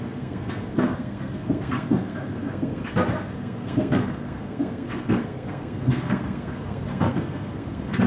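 Whirlpool WFO3P33DLXUK dishwasher running a 65 °C wash: a steady motor hum with irregular knocks from inside the machine, roughly one or two a second, the loudest near the end.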